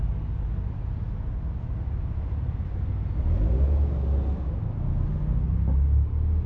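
Street traffic: motor vehicle engines running close by with a steady low rumble, a little louder from about halfway through.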